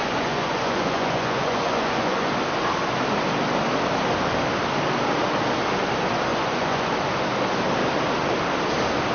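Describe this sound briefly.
Steady, even hiss of background noise in the room.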